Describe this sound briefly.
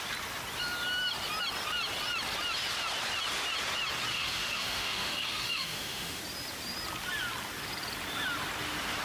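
Gull calling.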